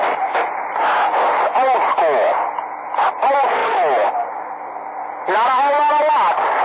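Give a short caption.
Voices of distant stations received over a CB radio's speaker, unclear in a steady hiss and band-limited to a thin radio sound.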